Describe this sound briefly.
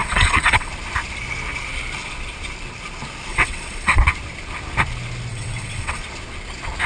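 Knocks and bumps of a handled waterproof camera housing.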